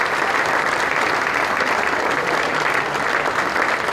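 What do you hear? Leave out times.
Audience applause.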